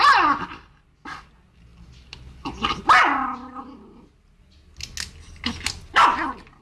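Small dog barking and growling in short bouts, the loudest at the very start, about two and a half seconds in, and near the end, with quieter yips between.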